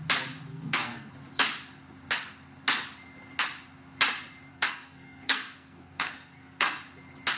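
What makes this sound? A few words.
stick clacks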